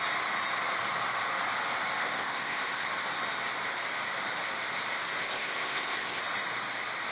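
HO-scale model freight train running: coal hopper cars roll steadily along the track with a continuous wheel whir and scattered light clicks.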